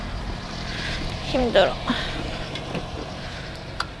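A 125cc motorcycle engine idling with a steady low hum, and a short voiced sound from the rider about one and a half seconds in.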